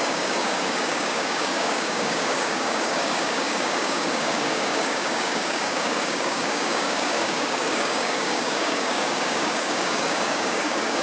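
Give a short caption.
Kirowa Woda, a Tatra mountain stream, rushing steadily: an even, unbroken water noise that does not change.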